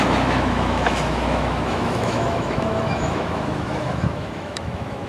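Fire engine driving past and moving away, its engine and road noise steadily fading.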